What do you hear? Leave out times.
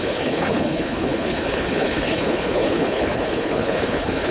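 A freight train of covered hopper cars rolling past close by, its wheels rumbling steadily over the rails.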